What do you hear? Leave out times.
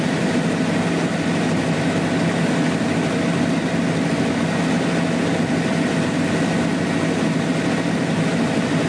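Helicopter in cruise flight heard from inside the cabin: a loud, steady engine and rotor drone with a few constant whining tones over it.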